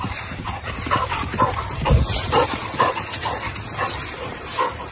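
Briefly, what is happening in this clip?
Black Labrador retriever panting quietly.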